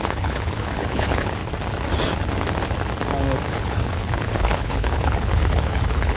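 Torrential rain pouring steadily onto a wet paved road: a dense, even hiss of drops.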